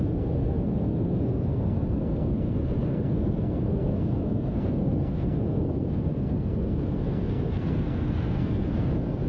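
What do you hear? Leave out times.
Yamaha MT-07's parallel-twin engine pulling through the upper gears as the bike accelerates, its rising note soon buried under a heavy rush of wind on the microphone.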